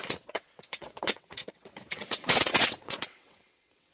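Thin plastic motor-oil bottle being squeezed and handled, its walls crinkling and crackling in irregular bursts. The crackling is loudest about two and a half seconds in, then dies down before one more crackle at the very end.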